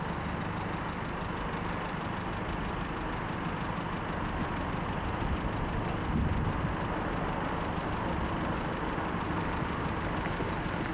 Berlin: Vermessungspunkt Friedel- / Pflügerstraße - Klangvermessung Kreuzkölln ::: 09.12.2012 ::: 05:41
Berlin, Germany, 9 December 2012, ~06:00